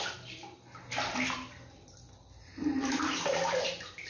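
Water splashing and pouring back into a plastic basin as a baby monkey is rinsed by hand, in three splashy bursts.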